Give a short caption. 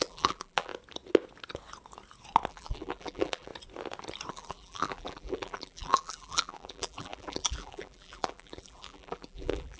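A person chewing a mouthful with crisp crunches, close to the microphone.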